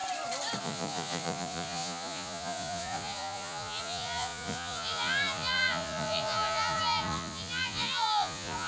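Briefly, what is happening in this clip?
Children shouting, calling and squealing in a waterpark pool, with long drawn-out yells and many short high-pitched cries. There is some splashing water underneath.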